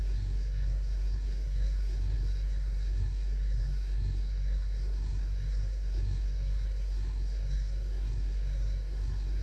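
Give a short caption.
A steady low hum that stays the same throughout, like a running motor or fan.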